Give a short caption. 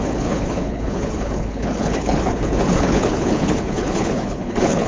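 Mercedes-Benz O405N city bus running at low speed, heard from the driver's cab: a steady low rumble of engine and road with body rattles.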